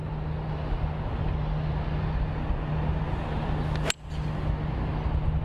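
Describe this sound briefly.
A golfer's four iron striking a ball off the tee.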